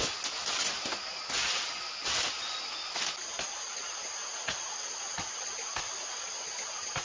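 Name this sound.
knocks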